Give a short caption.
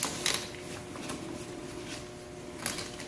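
Scattered clicks and light knocks of hand tools and parts being handled during jet-ski engine mount work, over a steady low hum.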